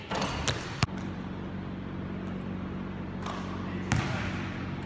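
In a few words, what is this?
basketball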